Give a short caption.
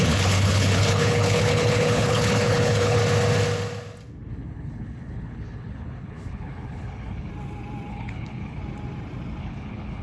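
FAE UMM/DT 225 forestry mulcher on a Deutz-Fahr tractor, running and chewing into the branches of a felled tree: the diesel engine drones steadily under a steady whine.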